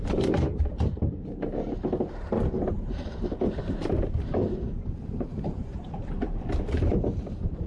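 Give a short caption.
Irregular knocks and slaps as a freshly caught red snapper is handled and unhooked on a hard plastic cooler lid, over a low steady rumble.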